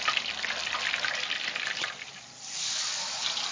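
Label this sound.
frying food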